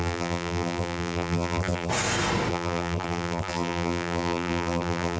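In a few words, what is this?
vegetable slicer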